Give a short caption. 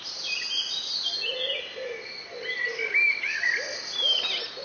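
Several forest songbirds singing at once: overlapping high chirps, whistles and trills, some loud and near.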